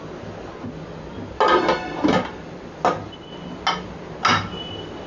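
Five sharp metal clanks on an aluminium pressure cooker as its lid is put on and the whistle weight is set onto the vent, coming about every three-quarters of a second after a quiet start; the last and loudest one rings briefly.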